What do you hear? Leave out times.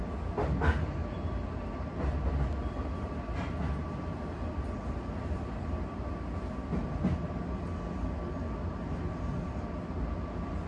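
Tokyo Metro 18000-series electric train heard from inside the driver's cab as it pulls out of a station: steady running and motor noise with wheel sounds on the rails.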